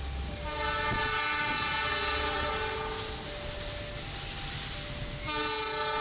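Train horn sounding a multi-note chord: a long blast starting about half a second in, fainter held notes after it, then a second loud blast near the end.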